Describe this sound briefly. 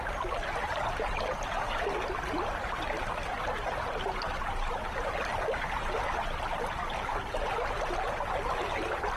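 Water babbling steadily over stones in a small brook, falling from a spout of stacked flat stones in a little cascade.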